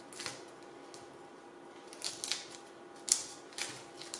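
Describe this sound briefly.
Hands handling cardstock and small pieces of clear adhesive tape: scattered short rustles and light taps at irregular intervals, over a faint steady hum.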